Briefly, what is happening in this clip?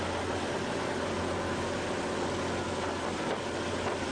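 Express passenger boat's engine running steadily at cruising speed with a deep drone, over the rushing of the churning wake along the hull.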